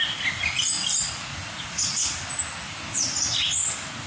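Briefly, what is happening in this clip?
Redpolls calling: dry, rapid rattling trills of repeated notes.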